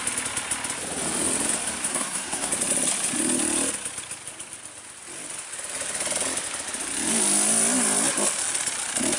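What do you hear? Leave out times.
Off-road trail motorcycle engines running and revving, their pitch rising and falling with the throttle.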